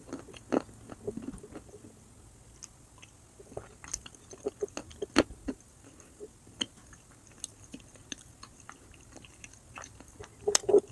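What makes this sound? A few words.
chalk eating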